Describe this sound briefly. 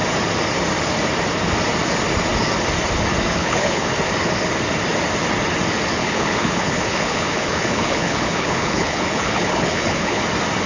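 Steady rushing background noise at an even level throughout, with a thin high-pitched whine running through it.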